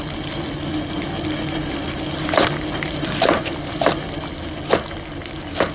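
Kitchen cooking sounds: a lidded pot simmering quietly on the stove, with five sharp, irregularly spaced knocks of a knife chopping on a cutting board, starting about two and a half seconds in.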